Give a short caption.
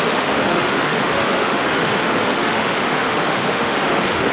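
Small sea waves breaking and washing in over a shallow sandy beach.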